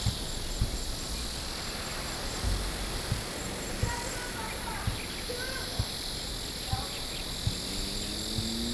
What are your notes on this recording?
In the Waterfowl Sanctuary, Hot weather, Birdsong sound, Small village, Cicadas sound, Sound of the waves